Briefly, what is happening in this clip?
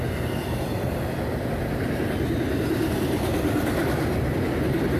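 Double-stack intermodal freight well cars rolling past: a steady rumble with wheels clicking over rail joints.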